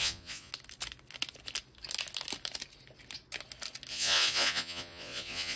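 Foil wrapper of a One Piece Card Game booster pack crinkling in the hands and being torn open, with the loudest tear about four seconds in.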